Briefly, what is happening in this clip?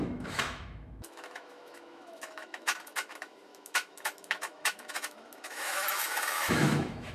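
Cordless drill driving a hole saw through an SUV's front fender: scattered clicks and taps, a short burst of cutting.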